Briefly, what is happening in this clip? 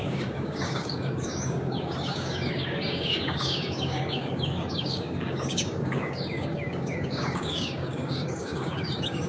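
Wild birds chirping and twittering outside.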